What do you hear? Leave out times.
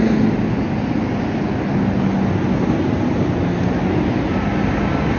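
City traffic noise.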